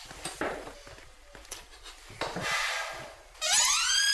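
Soft breathy sniffs and sobs, then about three and a half seconds in a loud, rising squeak as a wooden door swings open on its hinges.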